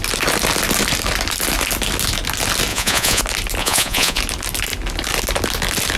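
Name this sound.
plastic wrapper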